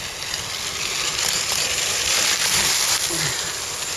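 Bicycle tyres crunching over a gravel path as cyclocross riders pass close by. The noise swells to its loudest about two and a half seconds in, then fades.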